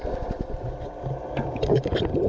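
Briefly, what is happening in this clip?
Underwater sound inside a shark-diving cage: divers' regulator breathing and bubbling exhalations over a steady low hum.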